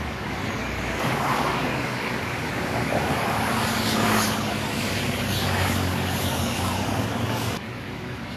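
Road traffic: car engines and tyre noise, swelling in the middle as vehicles pass, then dropping off suddenly near the end.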